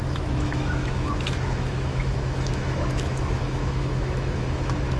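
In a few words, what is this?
motor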